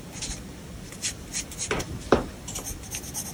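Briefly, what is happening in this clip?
Charcoal pencil scratching faintly over textured pastel paper in short shading strokes.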